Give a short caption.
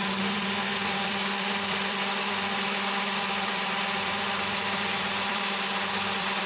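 Parkside cordless angle drill running steadily under load while boring into a clamped wooden board, driven by a larger, more powerful Parkside battery that gives it more torque.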